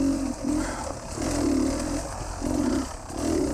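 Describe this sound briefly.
Dirt bike engine under load on a rough uphill trail, its pitch rising and falling as the throttle is rolled on and off.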